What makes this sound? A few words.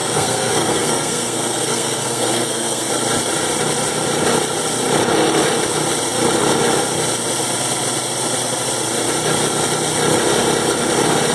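bench grinder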